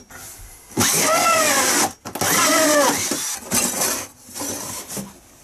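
Cordless drill fitted with a hole saw, run in two short bursts of about a second each, its motor pitch rising and then falling each time. Then a few lighter knocks and clatter of tools being handled.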